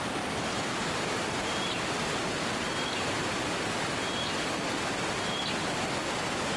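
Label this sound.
forest ambience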